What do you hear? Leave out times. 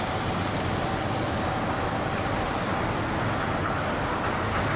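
Jet engines of airliners taxiing, a steady rush of engine noise.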